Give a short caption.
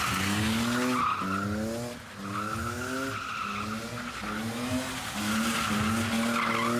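BMW E30 coupe doing donuts, its tyres squealing steadily as it slides. The engine revs up again and again in rising pulls and is held high, with brief dips in between.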